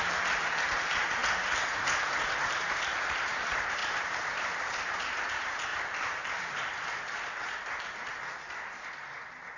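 Applause, many hands clapping, fading out slowly over the last few seconds.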